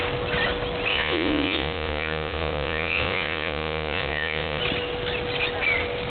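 Wild birds calling, many short chirps and whistles overlapping at irregular intervals, over a steady hum.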